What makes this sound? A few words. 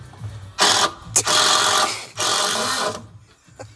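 cordless drill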